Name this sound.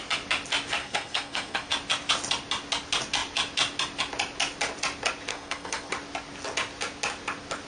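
parrot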